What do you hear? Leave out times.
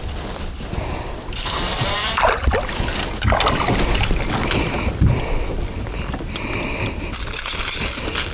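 A bass being brought into a boat and unhooked by hand from a crankbait: scattered scrapes and knocks of handling.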